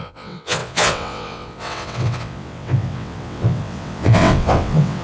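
Sharp mechanical clicks of a rifle being handled about a second in, then soft, evenly spaced thuds of footsteps, about one every 0.7 s, and a louder sharp burst just after four seconds.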